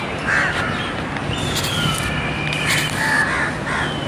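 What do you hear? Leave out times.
Crows cawing now and then, with smaller birds chirping, over a steady low hum.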